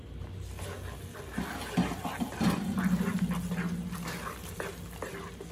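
Wooden spatula stirring thick, freshly cooked semolina halwa in a nonstick pot: irregular wet squelching and scraping strokes, with a low drawn-out sound for a couple of seconds near the middle.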